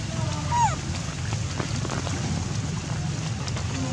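A baby macaque gives one short, high, falling squeak about a second in, over a steady low background rumble.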